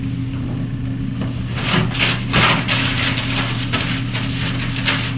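Paper towels crackling and rustling for a second or so as they are pulled from a wall dispenser and crumpled to dry hands, loudest about two seconds in, with a light click near the end. A steady low electrical hum sits underneath throughout.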